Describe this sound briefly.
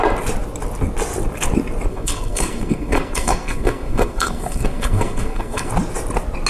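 Close-miked chewing with many sharp mouth clicks, mixed with a wooden spoon scooping and knocking in a stone pot of tofu cheonggukjang.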